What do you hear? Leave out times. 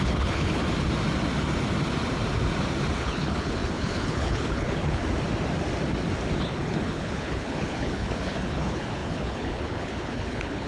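Wind buffeting the microphone over a steady rush of water from the dam's outflow.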